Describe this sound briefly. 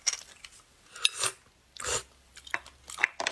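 Close-up eating sounds: a thin metal pick and spoon scraping and clicking against marrow bones, and bones knocking on the plate, in irregular short clicks.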